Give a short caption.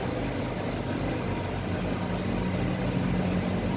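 A steady low mechanical hum made of several held low tones.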